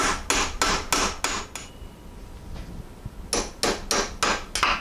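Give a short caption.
A hammer strikes a 3/16 pin punch to drive a stuck roll pin out of a Porsche 912 clutch pedal shaft.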